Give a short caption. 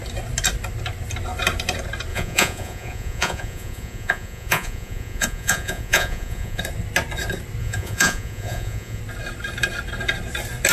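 Scattered, irregular light clicks and taps of small metal parts and hand tools being handled while reassembling a diode laser engraver's module.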